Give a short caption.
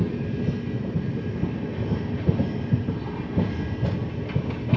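Mangala Lakshadweep Express passenger coaches running along the track, heard from an open coach door.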